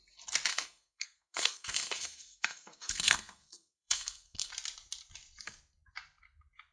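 Plastic and cardboard retail packaging of a microSD card crinkling and rustling in short irregular bursts as it is handled and set down, with a few faint small clicks near the end.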